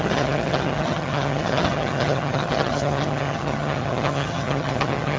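Small single-cylinder engines of several quarter midget race cars idling together in a steady hum.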